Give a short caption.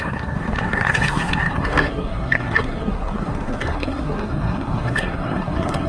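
Ride noise of a vehicle travelling over a wet, rough road.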